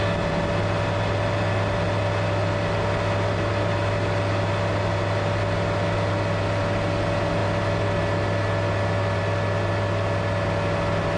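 Comco Ikarus C42C ultralight's engine and propeller running in a steady drone during the climb just after lift-off.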